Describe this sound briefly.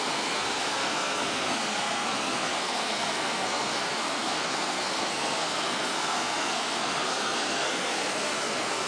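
A stepped river waterfall cascading over rock ledges: a steady, unbroken rush of white water.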